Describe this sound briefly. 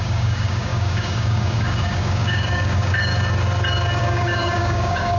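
Union Pacific GE ES44AC locomotives (GEVO V12 diesels) passing close by under power at the head of a stack train, engines running with a loud, steady deep drone over the rumble of wheels on rail.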